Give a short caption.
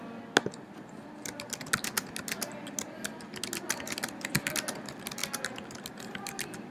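Typing on a computer keyboard.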